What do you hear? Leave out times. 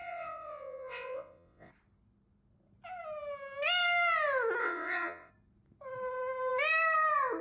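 Boston terrier singing: three drawn-out, howling calls that slide in pitch.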